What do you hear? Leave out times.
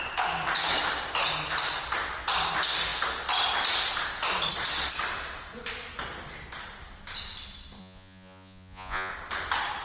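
Table tennis rally with a 40+ ABS plastic ball: quick sharp pings and clicks as the ball strikes the bats and bounces on the table.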